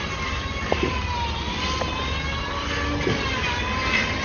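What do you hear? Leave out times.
A motor whining steadily over a low hum.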